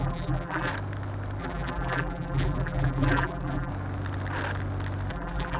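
Car engine and road noise heard from inside the moving car, a loud steady drone, with a short swish about every second and a quarter from the windscreen wipers sweeping a wet screen.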